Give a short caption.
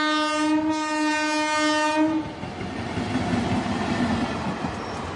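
Indian Railways locomotive horn sounding three long, steady blasts as the train comes in.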